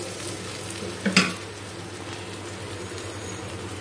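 Oil sizzling steadily in an aluminium kadai on a gas stove, with a metal spatula stirring. The spatula gives one short clatter against the pan about one and a half seconds in.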